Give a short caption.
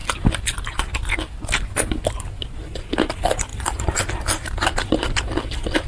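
A person chewing and crunching food close to the microphone: a dense, irregular run of small crunches and clicks, with a few sharper louder bites.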